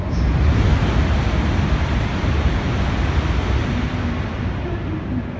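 Broad rushing noise of a shinkansen at a station platform. It swells about half a second in and fades gradually over the next few seconds.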